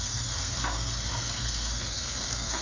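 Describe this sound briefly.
Bacon and sausage sizzling steadily on a Blackstone propane flat-top griddle, with a couple of light clicks of metal tongs turning the meat.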